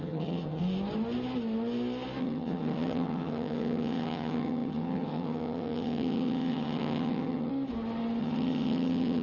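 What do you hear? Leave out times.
Citroën C2 Max rally car's four-cylinder engine at full effort through the gears, heard from inside the cabin. The revs fall away as it slows for corners and climb again.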